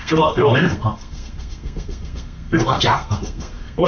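A dry-erase marker writing on a whiteboard, faint scratchy strokes, between two short bursts of a man's speech.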